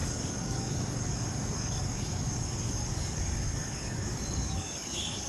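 Steady high-pitched drone of insects over a low rumble, with a few faint short chirps about halfway through and near the end.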